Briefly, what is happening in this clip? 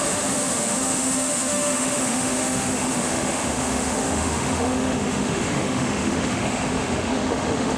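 Trenitalia Frecciarossa ETR 500 high-speed train rolling past close alongside the platform: a loud, steady rumble of wheels on rail with a low hum.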